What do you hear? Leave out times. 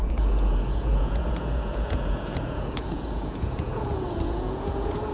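Mercedes-Benz OC500LE single-deck bus running.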